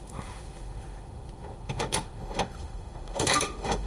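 Socket ratchet clicking as a bolt is tightened against a wrench-held nut, with metal clicks from the tools. The clicks are scattered at first, from about two seconds in, and come as a short quick run about three and a half seconds in.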